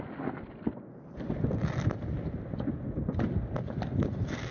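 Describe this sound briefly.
Many fireworks going off across a neighbourhood at once: a continuous rumble of bangs and crackling.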